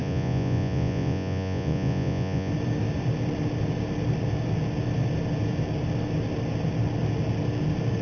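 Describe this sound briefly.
Case IH Magnum 305 tractor's diesel engine running steadily under load, heard from inside its cab as a loud, even drone with a steady hum and a faint high whine.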